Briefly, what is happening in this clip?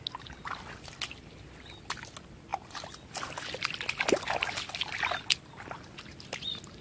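Bare feet wading through shallow muddy water.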